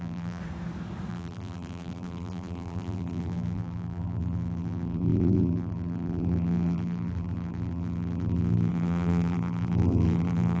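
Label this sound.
car engine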